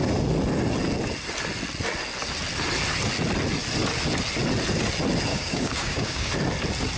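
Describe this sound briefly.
Wind buffeting a helmet-mounted camera while mountain bike tyres roll fast over dirt and dry leaves on a downhill trail, with frequent knocks and rattles from the bike over bumps.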